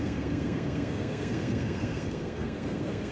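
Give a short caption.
Freight cars rolling past on the rails: a steady rumble of wheels with clickety-clack over the joints and a thin high wheel squeal at times.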